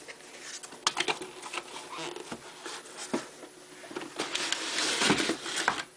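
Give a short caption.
Cardboard retail box being opened by hand, its flaps and inner packaging rubbing, scraping and knocking in irregular bursts.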